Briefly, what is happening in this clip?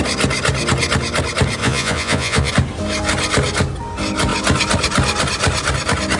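Chef's knife rapidly slicing rolled basil leaves into thin strips on a cutting board: a fast, even run of blade taps on the board.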